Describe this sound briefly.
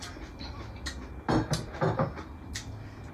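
Tableware sounds during a meal: forks and a serving spoon clinking and knocking against plates and a glass bowl. The knocks are scattered.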